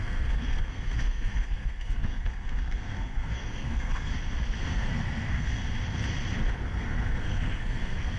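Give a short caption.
Mountain bike descending a rocky singletrack: tyres crunching over loose stones and the bike rattling over the bumps, with wind buffeting the action camera's microphone.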